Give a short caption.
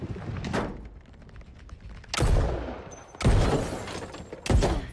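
Film soundtrack of a violent attack inside a car: a person's strained, choked cries.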